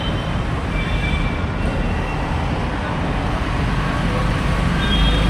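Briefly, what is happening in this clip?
Busy city street traffic: a steady rumble of passing vehicles, with short horn toots now and then and faint voices in the background.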